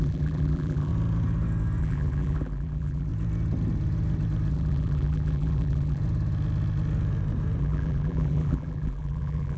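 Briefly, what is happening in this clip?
Snowmobile engine idling steadily.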